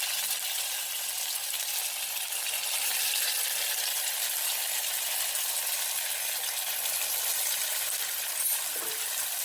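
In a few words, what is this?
deep frying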